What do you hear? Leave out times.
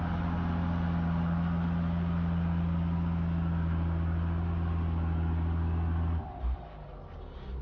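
Diesel dump truck engine running at a steady pitch as the truck drives slowly past.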